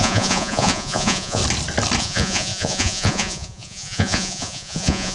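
A wooden spoon beats thick, sticky cheese-curd paste vigorously in a stainless steel pot. The spoon knocks irregularly against the pot, with a brief lull a little past the middle. This is baking soda being worked into the cooked curd to aerate it.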